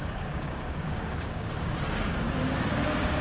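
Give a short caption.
Kia Bongo III's turbo-intercooled diesel engine running steadily with a low rumble.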